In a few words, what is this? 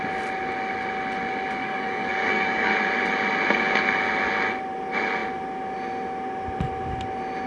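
radio receiver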